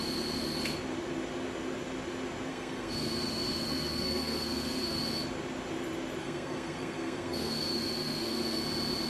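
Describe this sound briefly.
CNC lathe with a driven milling tool cutting a 60 HRC hardened steel pin.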